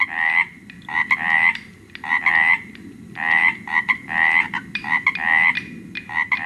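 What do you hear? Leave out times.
A frog calling over and over.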